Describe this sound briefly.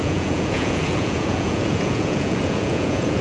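Steady rumbling ambience of a large train station hall, echoing under the roof, with a continuous low drone and no clear single event.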